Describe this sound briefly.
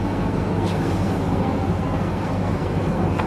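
Electric oven running with a steady low hum and hiss while a pizza bakes on its stone, with a couple of faint ticks.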